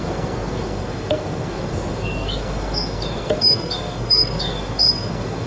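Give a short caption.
Steady rushing noise with a run of short, high chirps that drop in pitch, and two faint ticks.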